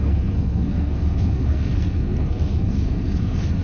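Inside a moving car: a steady low rumble of engine and road noise, with no sharp events.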